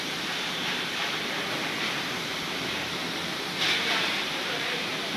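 Air spray gun hissing steadily as it sprays a fine mist of coating, with a short louder blast about four seconds in.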